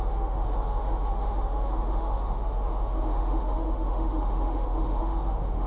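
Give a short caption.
Ural logging truck's YaMZ-238 V8 diesel running steadily under way.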